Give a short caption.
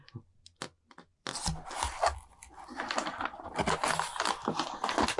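Close-miked handling of a cardboard box and its contents: bursts of scraping, rustling and tearing as the box is opened and the toy's bagged plastic pieces are moved, with many sharp clicks and ticks of plastic.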